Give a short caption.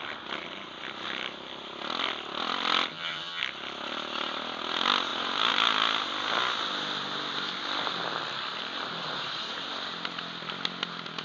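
Motocross bike engine under hard riding, heard from the rider's helmet camera, its revs rising and falling again and again as the bike is ridden round the track.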